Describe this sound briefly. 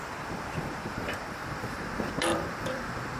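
Steady city street traffic noise: cars running and passing.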